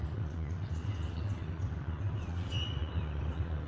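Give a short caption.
Scattered faint bird chirps over a steady low rumble.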